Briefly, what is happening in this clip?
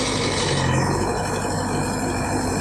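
JCB 3DX backhoe loader's diesel engine running steadily while the backhoe arm digs and swings soil, its note shifting sharply a few times.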